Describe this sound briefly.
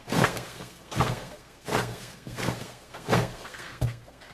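Trash in an overflowing bin being handled and pressed down.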